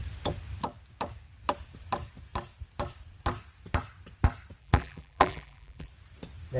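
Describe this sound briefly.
A machete chopping into wood.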